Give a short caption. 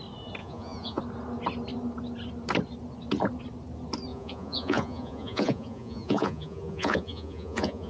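Irregular sharp knocks and clicks, several of them clearly louder than the rest, over a steady low background. Small birds chirp and twitter faintly throughout.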